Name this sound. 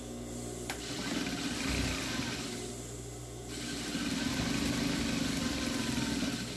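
sewing machine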